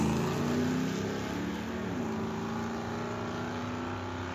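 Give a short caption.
Drag-racing vehicle engines heard in three cut-together pieces: an engine running and fading away.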